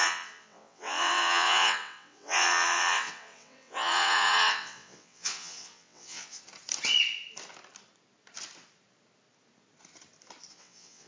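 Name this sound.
cockatoo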